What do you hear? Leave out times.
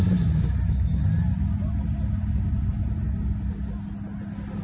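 Lamborghini Countach V12 revving hard as it pulls away.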